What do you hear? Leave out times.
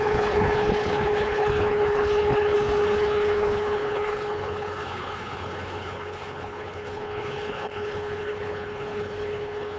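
Car engine held at steady revs while its tyres spin in deep snow, making a steady whine.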